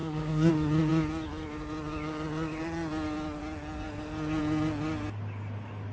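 A flying insect buzzing steadily, its pitch wavering slightly, stopping abruptly about five seconds in.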